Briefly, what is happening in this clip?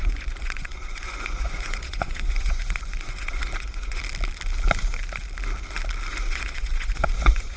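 Snowboard sliding and scraping over fresh snow, with wind rushing over a pole-mounted GoPro Hero3 as a steady deep rumble.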